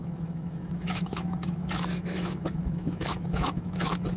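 Wire whisk stirring thick chocolate brownie batter in a mixing bowl: irregular soft clicks and scrapes against the bowl, more frequent in the second half, over a steady low hum.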